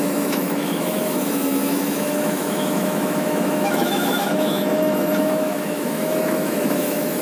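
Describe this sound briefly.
JCB 3DX backhoe loader's four-cylinder diesel engine running steadily while the backhoe digs.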